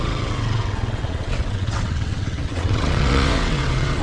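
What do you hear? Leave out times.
Motorcycle engine running while being ridden, its note rising and falling several times with the throttle.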